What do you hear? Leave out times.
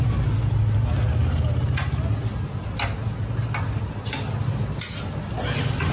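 Steel ladle clinking against a large steel pot and a small steel bowl as chickpea curry is served out: several short sharp clinks spread through, over a loud low steady rumble.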